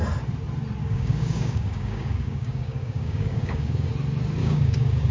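A steady low rumble, with a few faint rustles and a short click about five seconds in.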